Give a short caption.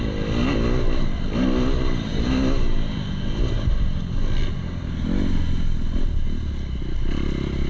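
2019 Kawasaki KX250 motocross bike's four-stroke single-cylinder engine, heard from a camera on the bike, revving hard and easing off again and again as the rider accelerates, shifts and rolls off the throttle, its pitch repeatedly rising and falling.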